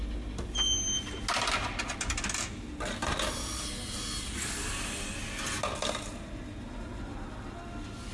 A sound of an old vending machine with a cool BWAH sound
bwah, machine